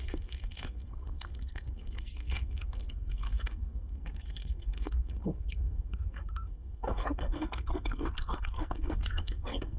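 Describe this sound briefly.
Close-miked eating sounds: chewing and slurping spicy broth and food from a glass cup.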